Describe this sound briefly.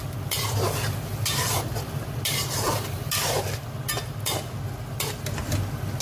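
A perforated metal skimmer stirring and scraping chicken in sauce around a metal kadhai.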